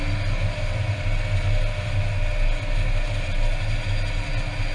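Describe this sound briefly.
Air Tractor 402B's Pratt & Whitney PT6A turboprop running on the ground.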